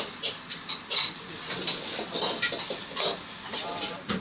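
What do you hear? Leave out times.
Eatery clatter: sharp clicks and knocks of tableware and utensils over a steady hiss.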